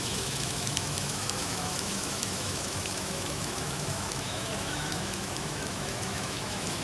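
Pan-fried sturgeon pieces sizzling in a frying pan just taken off the charcoal heat: a steady, soft crackle.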